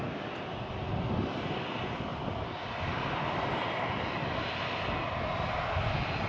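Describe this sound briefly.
Boeing 737 jet engines running as the airliner taxis.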